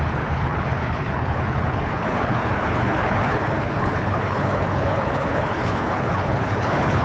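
Steady outdoor rumble of distant vehicles with an even hiss over it, growing slightly louder toward the end.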